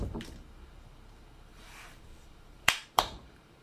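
Two sharp hand claps in quick succession, about a third of a second apart, near the end, after a dull low thump at the start.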